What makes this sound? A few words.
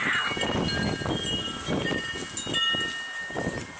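cat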